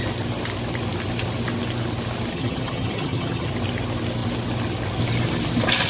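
Masala-coated fish pieces shallow-frying in hot oil in a non-stick wok: a steady sizzle with small scattered pops. Near the end a steel spatula scrapes and knocks against the pan.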